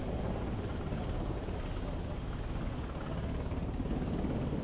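A helicopter hovering off a ship's deck, its rotor making a steady, loud chop.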